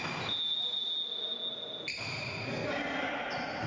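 Referee's whistle blown once, a steady high blast of about a second and a half, signalling the serve, followed by the smack of the volleyball being struck. Players' voices echo in the sports hall.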